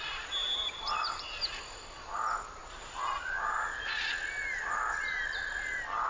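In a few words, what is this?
frog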